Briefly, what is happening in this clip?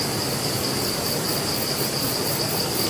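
Steady high-pitched trilling of insects.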